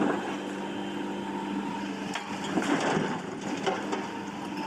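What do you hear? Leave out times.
SANY hydraulic crawler excavator's diesel engine running steadily under load, with irregular crunching and clattering of broken stone scraping against the steel bucket as it digs and loads.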